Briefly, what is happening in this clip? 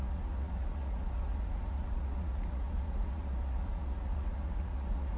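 A steady low machine hum with a few faint steady tones above it, unchanging throughout.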